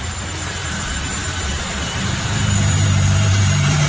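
Ryobi RPD18C 18V brushless compact hammer drill boring into metal with a metal bit. The motor runs at a steady high whine over the hiss of the bit cutting, growing a little louder past the halfway point as the bit bites.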